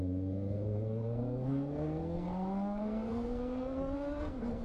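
Honda CB650R's inline-four engine pulling hard through a gear, its pitch rising steadily, then dropping abruptly at an upshift near the end.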